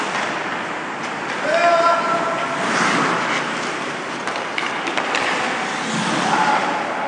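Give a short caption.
Ice hockey play on a rink: continuous scraping of skate blades on the ice and stick-and-puck noise, with short shouted calls from players.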